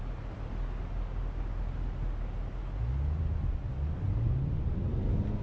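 A steady rushing of river water and wind on the microphone, with an off-road SUV's engine revving up and down from about halfway through as it drives through the shallow river.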